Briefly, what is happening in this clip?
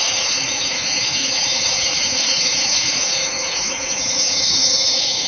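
Flow CNC abrasive waterjet cutting a thick aluminium plate: a loud, steady high-pitched hiss from the jet, with a low steady hum beneath.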